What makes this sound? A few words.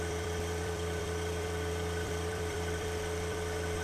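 tractor engine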